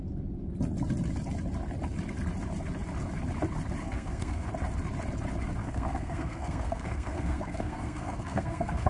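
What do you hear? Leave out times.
Water poured from a plastic jug into a rubber stock-watering bowl.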